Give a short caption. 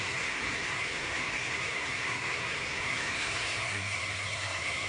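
Band sawmill running with its blade cutting lengthwise through a mahogany log: a steady machine hum under the blade's continuous noise in the wood.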